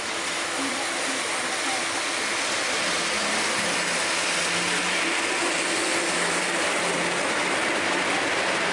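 Model trains running on a layout: a steady whirring, rattling hiss of electric motors and wheels on the track with a faint hum underneath, growing a little louder about two and a half seconds in.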